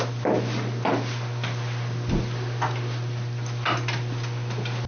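A few sharp clicks and knocks at irregular intervals, the loudest about half a second and a second in, with a low thump midway, over a steady low electrical hum.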